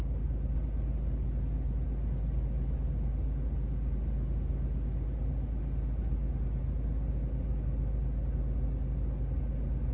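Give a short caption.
A heavy truck's diesel engine runs steadily under a load of about 27 tonnes of brick, a continuous low drone.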